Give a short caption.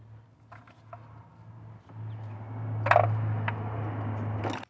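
Clicks and knocks of ignition coils and tools being handled and fitted back into an engine's valve cover.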